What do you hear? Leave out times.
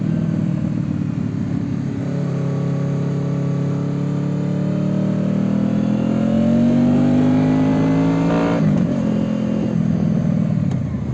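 Honda VFR800X Crossrunner's V4 engine under way.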